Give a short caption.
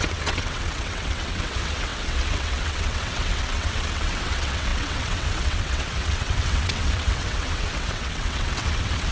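Steady rain falling on a nylon tent, heard from inside the tent, with a low rumble underneath.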